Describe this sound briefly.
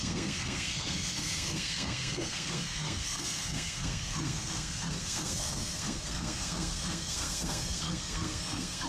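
Steam locomotive 34092 City of Wells, a Bulleid West Country class Pacific, working a train, heard from an open carriage window: fast regular exhaust beats and steam hiss over the rumble of the coaches on the rails.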